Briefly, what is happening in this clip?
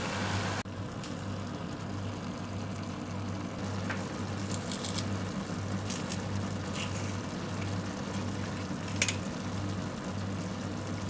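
Minced beef and diced onion sizzling in a nonstick frying pan, stirred with a wooden spatula, with scattered ticks and scrapes of the spatula against the pan.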